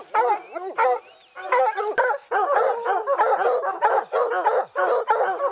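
Several hunting hounds baying treed, rapid overlapping barks with hardly a break, a short lull about a second in: the hounds are holding a mountain lion up a tree.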